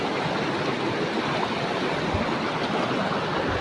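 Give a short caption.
Shallow mountain stream rushing over rocks, a steady noise of running water.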